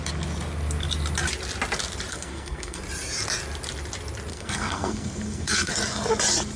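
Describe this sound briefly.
A long steel ladle stirring fish curry in a steel kadai, clinking against the pan at irregular moments.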